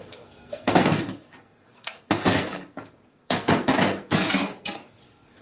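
A handful of sudden knocks and clattering thuds, about five spread over a few seconds, the last ones followed by a brief ringing.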